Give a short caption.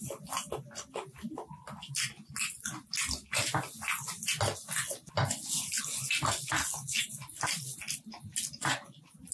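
Close-up wet eating sounds of chicken curry and rice eaten by hand: open-mouthed chewing with frequent sharp lip smacks and clicks.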